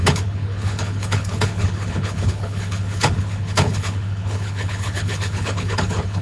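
Irregular clicks and knocks of a utensil against a metal strainer and bowl as boiled azuki beans are mashed; the beans are still too firm to crush. A steady low hum runs underneath.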